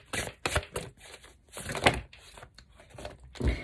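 Tarot cards being shuffled by hand: an irregular run of short slaps and rustles, several a second.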